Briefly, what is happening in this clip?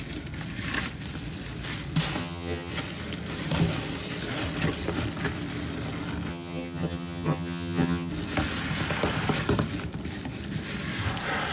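Thick paste of pine cleaner, Comet cleanser and grout squelching and crackling as gloved hands squeeze and wring scrub sponges loaded with it, with three sharp clicks along the way.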